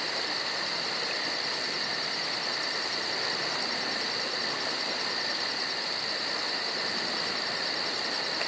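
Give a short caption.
A steady, high-pitched insect chorus, chirping with a fast even pulse.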